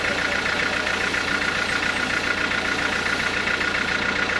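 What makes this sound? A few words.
sawmill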